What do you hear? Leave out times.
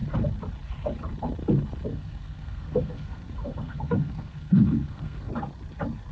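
Small waves lapping and slapping against the hull of a small boat drifting on calm water: an irregular run of soft knocks over a low rumble.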